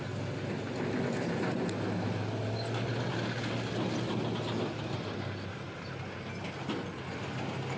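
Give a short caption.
Crawler bulldozer's diesel engine running steadily with a low hum and occasional clanks.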